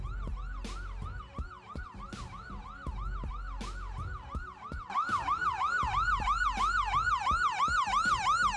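Emergency vehicle siren in a fast yelp, each sweep dropping and snapping back up, about three a second. It grows much louder about halfway through as the vehicle draws near.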